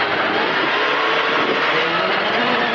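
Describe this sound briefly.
Skoda rally car's engine running hard at speed, heard from inside the cockpit, its note wavering a little under a steady rush of tyre and gravel noise.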